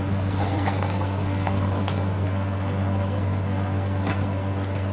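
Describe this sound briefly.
Steady low hum with scattered small clicks from eating.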